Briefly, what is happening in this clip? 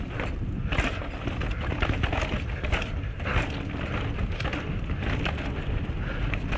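A 2021 Canyon Sender CFR downhill mountain bike descending fast, its tyres rolling and crunching over dry dirt, rocks and leaf litter, with frequent short knocks and rattles as it hits rocks. Wind rumbles on the bike-mounted microphone throughout.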